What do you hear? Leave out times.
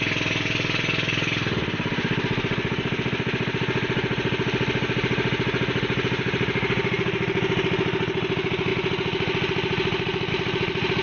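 Small engine of a motorized bamboo-outrigger boat running steadily underway, a fast even putter.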